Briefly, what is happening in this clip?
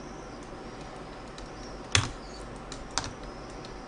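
A handful of sparse, short computer mouse and keyboard clicks over a faint steady hiss.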